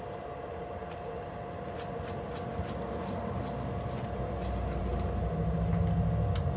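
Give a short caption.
Hand-work on the scooter's front axle as the nut is threaded on.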